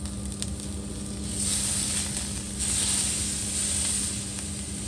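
Steak sizzling on a hot flat-top griddle as it is held on edge with tongs to sear its sides. The sizzle surges loudly about one and a half seconds in and again around three seconds, over a steady low hum.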